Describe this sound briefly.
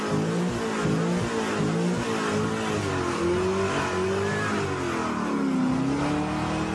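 Chevrolet Corvette V8 revving hard during a burnout, with its rear tyre spinning in place.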